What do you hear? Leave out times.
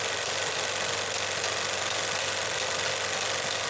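Steady hiss with scattered crackling clicks, like an old-film or worn-record crackle effect.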